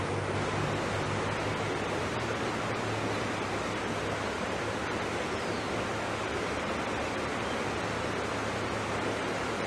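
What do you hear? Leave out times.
Flash-flood water flowing across a road: a steady rushing noise.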